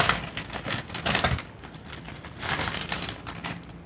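Plastic packaging bags crinkling and rustling as they are handled, busiest in the first second and a half, with a few softer rustles after.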